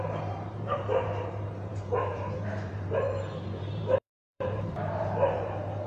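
Short pitched yelping calls from an animal, repeated about once a second, over a steady low hum. The sound cuts out completely for a moment about three and a half seconds in.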